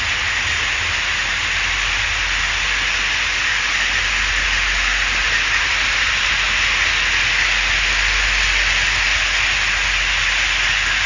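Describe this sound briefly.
Märklin H0 model trains running on Märklin C-track: a steady rushing rattle of metal wheels rolling over the track.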